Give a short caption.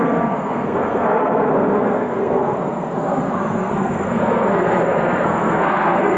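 Jet noise from a Sukhoi Su-35S fighter's twin turbofan engines during a display flight, with a wavering, sweeping tone as the aircraft passes.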